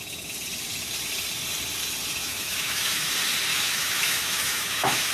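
Marinated thinly sliced beef sizzling in hot oil in a skillet as it is added a little at a time, the sizzle growing louder as more meat goes in. Near the end, two sharp knocks about half a second apart.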